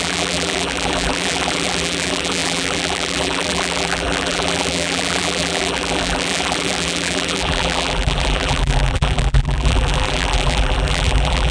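Steady rush of the Paterson Great Falls pouring over ice-coated rock. From about seven and a half seconds in, low gusting wind buffeting the microphone joins the water noise.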